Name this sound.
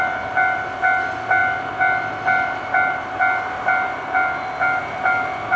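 level crossing bell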